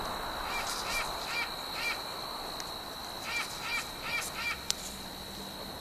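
A bird calling in two runs of four short calls, the second run starting a little after the middle, over a faint steady high-pitched tone.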